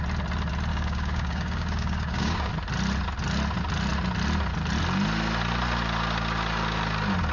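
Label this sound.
UTV engine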